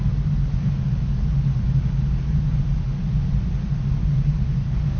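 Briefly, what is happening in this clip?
Steady low background hum.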